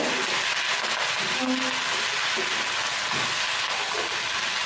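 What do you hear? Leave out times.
Green mustard greens and egg sizzling as they stir-fry in a wok, with a spatula scraping and tossing them against the pan and knocking now and then.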